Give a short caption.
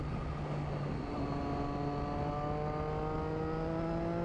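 Triumph Daytona 675R's inline three-cylinder engine accelerating through the gears on the move, its pitch climbing steadily in each gear and dropping back at each of several upshifts, over a steady rush of wind noise.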